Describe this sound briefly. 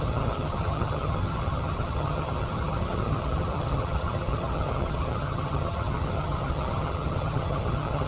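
KamAZ truck's diesel engine running steadily at a constant pace.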